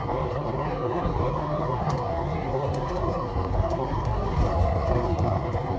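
Stansted Airport's automated rubber-tyred people-mover car running through its tunnel, heard from inside the car: a steady low rumble with a steady drive hum at several pitches.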